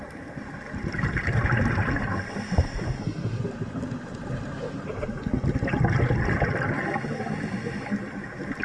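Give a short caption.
Scuba regulator breathing heard underwater.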